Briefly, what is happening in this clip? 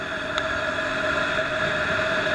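Motorcycle engine and riding noise picked up by a helmet-mounted camera, with a steady drone.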